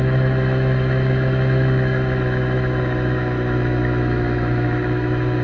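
Outboard jet motor pushing an inflatable boat along, running steadily at an even pitch.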